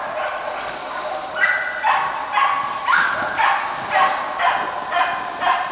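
Samoyed sled dog barking in a steady run of short, high yelping barks, about two a second, beginning about one and a half seconds in, with fainter yips before.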